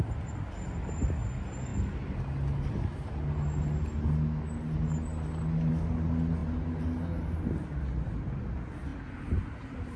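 City road traffic passing on a wide street. A heavy vehicle's engine hums steadily from about two and a half to seven and a half seconds in.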